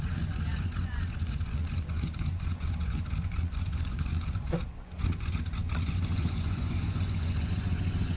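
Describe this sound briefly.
Engine of a lifted crew-cab pickup truck running steadily with a deep low rumble, its exhaust puffing out behind the rear wheel.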